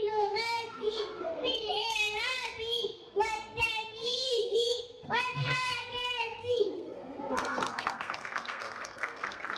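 A young girl speaking emphatically into a microphone, her high voice carried over the hall's PA, followed from about seven and a half seconds in by audience clapping.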